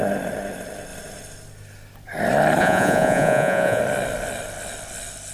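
A deep, voice-like growl held for about two and a half seconds, then repeated after a short break.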